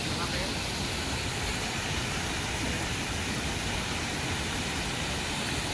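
Steady, even rushing outdoor noise with faint voices of people in the background.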